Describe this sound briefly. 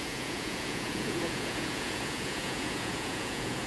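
Steady rushing of a large waterfall, water pouring down a rock face into a pool.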